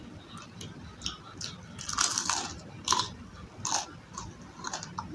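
Close-miked bite into crunchy battered fried food, with a loud cluster of crunches about two seconds in. It is then chewed with crisp single crunches about once a second.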